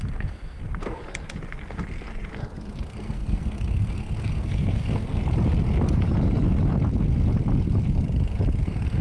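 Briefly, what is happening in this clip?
Specialized Fuse mountain bike rolling fast down a dirt singletrack: steady tyre rumble and wind buffeting the camera microphone.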